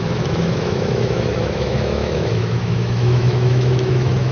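Street traffic: a motor vehicle's engine running close by, a steady low hum over road noise.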